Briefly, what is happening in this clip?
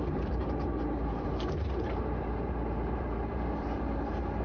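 A 5-ton Sunward mini excavator's diesel engine running steadily under load, heard from inside the cab, as the boom and bucket dig.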